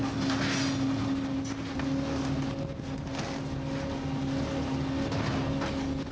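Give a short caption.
Steady drone of a fishing boat's machinery, a low hum with one constant pitched tone, with a few knocks from wooden fish crates being lowered into the hold.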